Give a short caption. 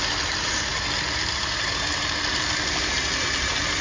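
Radio-controlled toy dump trucks running.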